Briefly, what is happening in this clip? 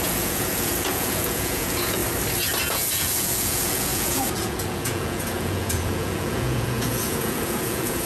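Food sizzling in pans on a commercial gas range over a steady low rumble. Scattered clinks and scrapes of utensils on the pans are heard.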